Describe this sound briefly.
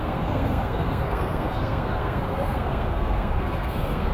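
Steady rushing noise of wind and distant surf breaking offshore, with small birds chirping faintly and briefly several times above it.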